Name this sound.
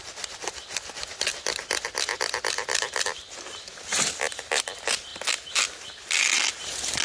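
digging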